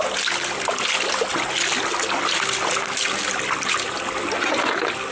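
Water splashing and sloshing in a metal basin as hands rub and wash softshell turtle carcasses, with a shallow stream running over stones. The splashes come in irregular strokes, the loudest cluster near the end.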